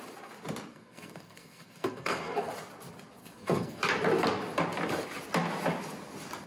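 Plastic cowl trim panel at the back of a Tesla Model S front trunk being pulled loose by hand: a string of sharp clicks and knocks as its clips let go, with plastic rubbing in between. The knocks come thickest about halfway through.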